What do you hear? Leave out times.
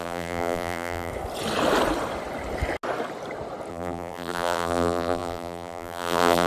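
Small sea waves washing onto a pebble beach.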